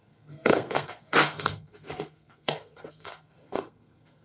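Bubble wrap and clear plastic wrapping crinkling in a string of irregular rustles as hands pull at it on a box, the loudest crinkle about one and a half seconds in.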